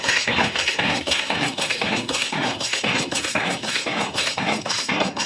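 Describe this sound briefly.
Large old horizontal stationary diesel engine running, with a fast, even mechanical clatter.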